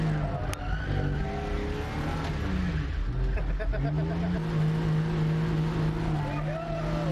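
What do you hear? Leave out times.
BMW E36 325i's straight-six engine revving hard, its pitch rising, falling and holding as it drifts.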